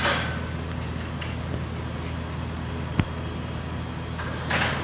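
A metal utensil scraping and clinking in a stainless steel frying pan: a few short scraping swishes and one sharp clink a little past the middle, over a steady low hum.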